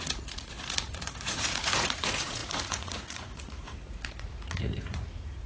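Thin clear plastic bag crinkling as it is handled and folded shut around button mushrooms, the crinkles thinning out in the second half.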